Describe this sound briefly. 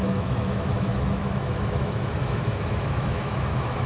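Jet engine noise from a Boeing 737-800's CFM56-7B turbofans at takeoff thrust during the takeoff roll, a steady noise with a hum of fan tones that slowly grows louder.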